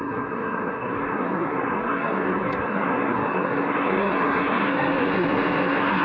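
Boeing 787 jet airliner on final approach, its engine noise a steady rush with a faint whine, growing louder as the aircraft comes closer.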